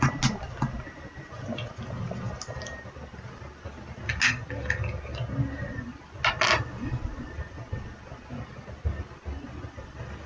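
A spoon clicking and tapping against a hot sauce bottle as thick sauce is stirred: a few quick clicks at the start, then a sharp tap about four and a half seconds in and a short cluster of taps about six and a half seconds in.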